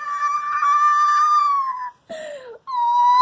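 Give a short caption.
A child's long, high-pitched wail held on one note.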